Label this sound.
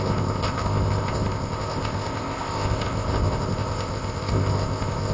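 wind noise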